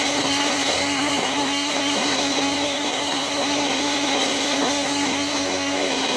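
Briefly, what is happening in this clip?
Ninja Ultra Prep food processor's motor running, its blades churning thick cookie dough in the pitcher.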